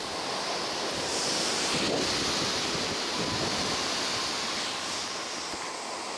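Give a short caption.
Sea water rushing and breaking along a moving ship's hull in a steady rush, with wind buffeting the microphone in low gusts.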